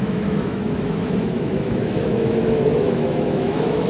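Several sprint cars' V8 engines running on track together, a loud, steady drone whose pitch wavers a little as the cars circulate.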